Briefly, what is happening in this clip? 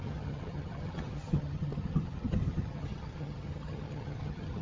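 Heavy rain falling on a car's roof and windscreen, heard from inside the parked car with the engine off.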